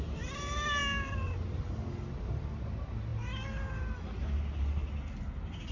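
Cat meowing twice: a long, drawn-out meow that rises then falls in pitch about half a second in, and a shorter meow about three and a half seconds in. A steady low rumble runs underneath.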